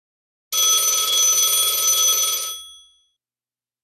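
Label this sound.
telephone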